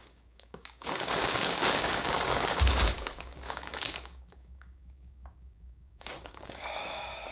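A large clear plastic bag crinkling and rustling as it is gripped and squeezed, with a low thump about two and a half seconds in.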